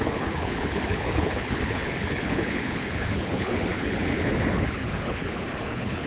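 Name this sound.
ocean surf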